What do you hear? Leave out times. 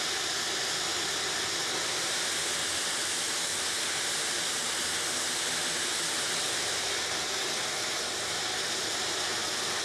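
Cal Fire S-2T air tanker's Garrett TPE331 turboprop engines running steadily at ground idle, a loud, even, high-pitched hiss, kept running while the plane is hot-loaded with fire retardant.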